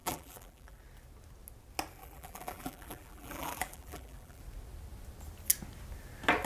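A knife slicing through the packing tape on a cardboard shipping box: irregular scraping cuts and small clicks of the blade on the cardboard, with a few louder scrapes near the end.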